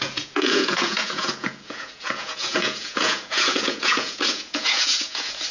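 Plastic paint container being fitted and screwed back onto the spray gun: a series of short scraping rubs and clicks of plastic on plastic.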